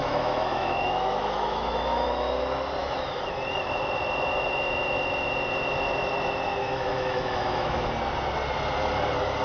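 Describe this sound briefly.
Motorcycle engine running while riding.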